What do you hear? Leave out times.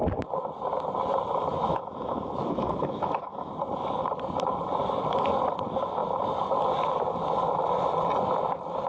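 Wind rush and rattle on a cyclocross bike's on-board camera while riding over rough grass, with many small clicks and knocks.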